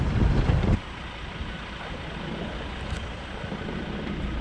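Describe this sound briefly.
Loud low rumble of wind and road noise from a pickup driving a dirt track, picked up by a camera on the roof.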